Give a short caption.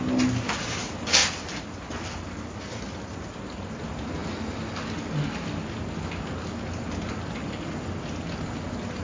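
Steady rain falling, with a few sharp drip or drop ticks scattered through it.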